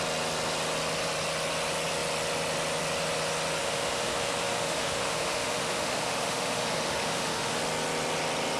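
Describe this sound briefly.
Cabin noise of a small propeller jump plane in the climb: a steady engine and propeller drone with wind rushing in through the open, doorless side.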